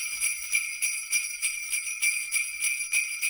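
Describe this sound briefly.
Sleigh bells jingling, shaken in a steady even rhythm.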